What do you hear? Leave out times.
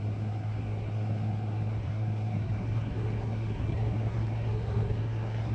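Golf cart driving along a road: a steady low drone from the cart's motor, with road and wind noise, holding even throughout.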